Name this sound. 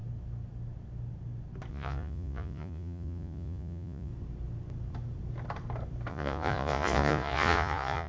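food handling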